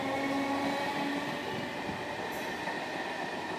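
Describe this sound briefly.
Electric multiple-unit local train running through the station without stopping: a loud rumble of the wheels on the rails, with a motor whine that rises in pitch as it approaches.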